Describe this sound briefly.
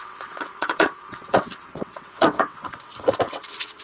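Building work sounds from a man at a window opening on a ladder: scattered sharp clicks and knocks.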